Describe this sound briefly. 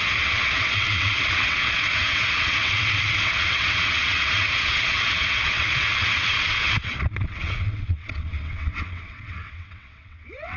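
Loud, steady rush of airflow over a helmet-camera microphone during a BASE jump freefall.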